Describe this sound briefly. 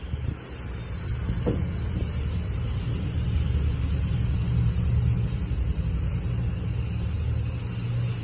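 Food frying in a pan as chopped tomatoes are tipped in and stirred with a silicone spatula, over a steady low rumble.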